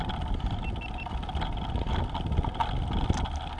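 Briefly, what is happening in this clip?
Space Scooter rolling along pavement: a steady rumble from its wheels with wind on the microphone and scattered small clicks and rattles.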